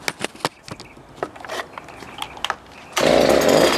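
A few sharp clicks of the Stihl BG 86 leaf blower being handled, then its two-stroke engine comes in suddenly about three seconds in and runs loud and steady on its newly fitted carburetor.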